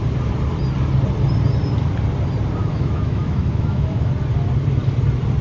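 Steady low engine rumble, even and unbroken.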